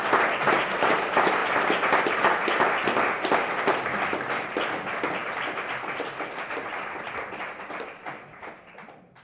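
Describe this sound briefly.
Audience applauding, many hands clapping at once.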